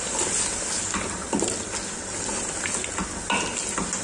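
Wooden spoon stirring chicken and vegetables in tomato sauce in a large aluminium pot over a faint sizzle, with a few soft knocks and scrapes of the spoon against the pot, the clearest about three and a half seconds in.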